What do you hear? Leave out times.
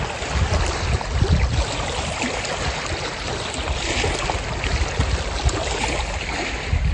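Wind buffeting the microphone in gusts over small waves lapping on a shingle shore.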